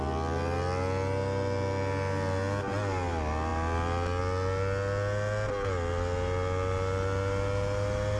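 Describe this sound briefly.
Motorcycle engines, a Kawasaki Ninja 300 parallel twin and a modified Honda Titan 160 single, accelerating hard from a standing start, the whine climbing and dropping back at each upshift, about five shifts.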